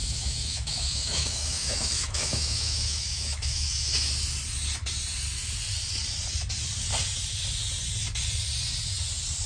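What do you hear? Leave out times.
Aerosol spray can hissing steadily as it sprays a clear gloss finish onto a hardwood tabletop, over a low rumble.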